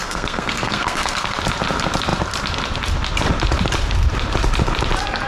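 Footsteps moving through forest undergrowth, with many small irregular snaps and clicks.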